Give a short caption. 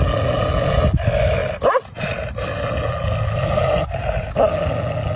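Dogs growling.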